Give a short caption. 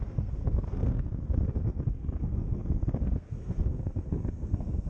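Yamaha XT1200 Super Ténéré's parallel-twin engine running as the motorcycle is ridden along, mixed with wind rumble on the microphone.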